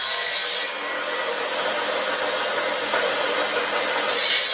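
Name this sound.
table saw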